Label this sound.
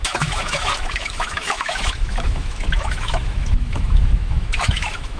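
water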